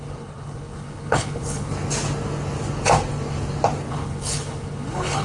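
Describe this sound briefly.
Kitchen knife chopping salted mustard greens on a wooden cutting board, mincing them fine: irregular knocks of the blade on the board.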